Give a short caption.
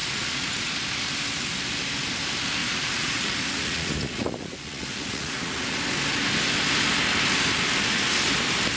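A Fendt tractor's diesel engine running at a steady pitch.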